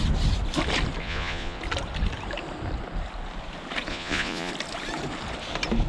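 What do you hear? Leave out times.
A fishing landing net is dipped and swished in lake water to release a carp, giving irregular splashes and sloshes that come in two spells, with wind rumbling on the microphone.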